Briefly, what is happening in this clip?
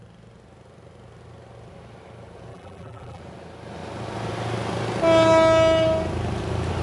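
Three diesel-electric locomotives hauling a long loaded coal train approach, their engine drone growing steadily louder.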